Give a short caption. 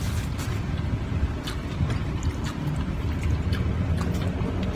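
Close-up eating sounds: a man chewing and smacking as he eats rice and stewed taro leaves with his fingers, small clicks and squishes scattered throughout. A steady low rumble runs underneath.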